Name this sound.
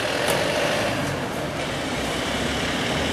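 traffic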